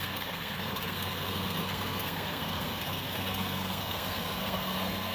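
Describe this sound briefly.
Kubota DC-70-series rice combine harvester's diesel engine and threshing gear running steadily at working speed while it cuts rice, a constant deep drone.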